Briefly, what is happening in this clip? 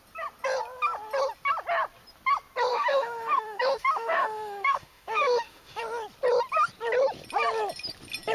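A pack of beagles baying on a cottontail's scent trail.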